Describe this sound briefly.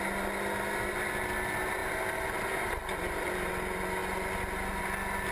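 Locost Seven-style race car's engine running hard at high revs, heard from the open cockpit. Its pitch climbs and drops with throttle and gear changes.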